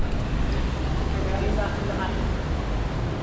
This recording was taken while strolling around Koenji in the evening.